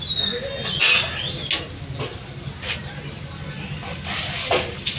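Short, sharp scraping cuts as a taro corm is pared against the fixed blade of a boti. The loudest stroke comes about a second in, followed by a few fainter ones.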